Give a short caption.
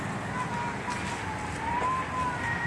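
A faint, high voice singing a slow, wavering tune: long held notes that dip and rise again, broken by pauses, over a low steady background hum.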